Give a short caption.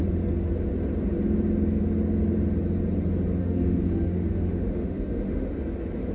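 Car engine and road rumble heard from inside the moving vehicle. The low rumble is steady, and the engine note climbs and drops several times as the car speeds up and slows.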